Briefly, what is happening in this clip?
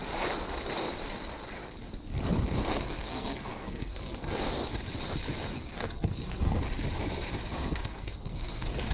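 Edges carving turns down a groomed piste.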